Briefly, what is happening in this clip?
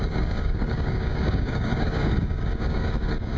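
Force 25 two-stroke outboard motor running steadily at speed, driving an inflatable boat, with wind rumbling on the microphone.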